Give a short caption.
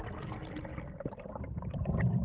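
Underwater sound picked up by a freediver's camera: scattered sharp clicks over a faint steady low hum.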